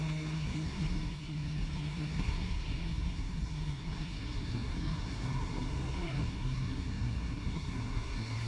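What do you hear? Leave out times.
Racing kart engine at speed, heard close up from on board the kart over rushing noise.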